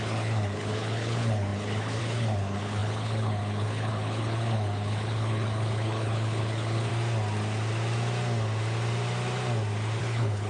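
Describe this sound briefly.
Jeep CJ7's engine running under load while crawling off-road through thick brush, a steady low drone with the revs rising and falling unevenly.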